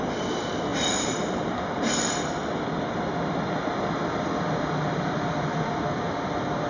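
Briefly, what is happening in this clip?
Double-deck passenger train with an NS class 1700 electric locomotive rolling past on the station tracks, a steady rumble of wheels on rail.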